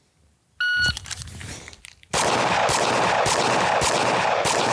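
A shot timer beeps once, then about a second and a half later a .40 caliber pistol fires five shots a little over half a second apart, drawn from the holster. The shots echo and ring on between each one.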